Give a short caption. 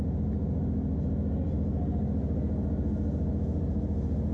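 Class 2600 diesel multiple unit's underfloor diesel engine running steadily under power, a low hum with rumble heard from inside the carriage.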